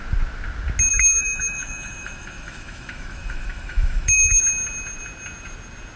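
Handlebar bicycle bell rung twice, about three seconds apart, each time a quick double ding whose high ring dies away slowly. Beneath it, a low rumble and knocks from the bike rolling over the paved path.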